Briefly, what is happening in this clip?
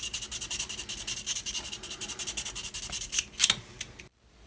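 Fine grey sandpaper rubbing along a thin wooden moulding strip, smoothing down wood fibres raised after soaking and drying.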